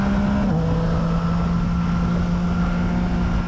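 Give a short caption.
A road vehicle's engine running at changing revs.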